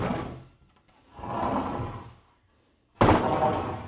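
A series of loud thumps or slams. Each one dies away over about a second, one swells in more gradually, and the loudest comes near the end.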